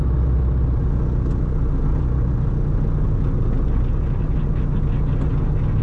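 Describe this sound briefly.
Belarus 825 tractor's non-turbo diesel engine running steadily, heard from inside the cab.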